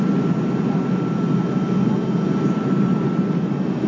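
Cabin noise of a Dornier 328 turboprop on landing approach: its Pratt & Whitney Canada PW119 engine and propeller give a steady low drone, with a thin high whine held steady above it.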